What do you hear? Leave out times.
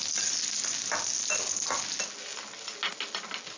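A metal spatula scraping and clicking against a metal wok while shallots, garlic and dried chillies fry in a little oil, with a light sizzle underneath.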